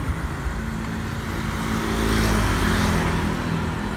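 Carbureted Honda Future 125 motorbike's single-cylinder four-stroke engine idling steadily, very quiet, with the tank nearly out of fuel.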